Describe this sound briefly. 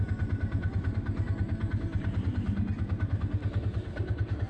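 Polaris side-by-side's engine running steadily, a rapid even run of firing pulses heard from the cab.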